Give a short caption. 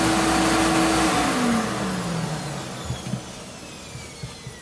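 Bosch PMR 500 trim router cutting the saddle slot in an acoustic guitar's bridge, running together with a shop vacuum drawing off the dust: a loud, steady high whine over a rushing hiss.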